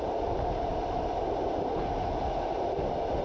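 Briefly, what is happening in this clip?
Passenger train running along the line, heard from a coach window: a steady, even rumble of the wheels on the rails.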